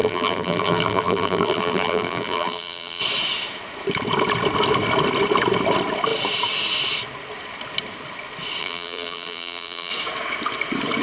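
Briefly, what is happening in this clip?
Scuba regulator breathing, heard through an underwater camera housing.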